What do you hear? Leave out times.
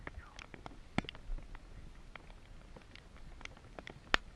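A hooked trout splashing and thrashing at the surface of a stream while it is played on a fly line, heard as scattered sharp clicks and small splashes with no steady rhythm.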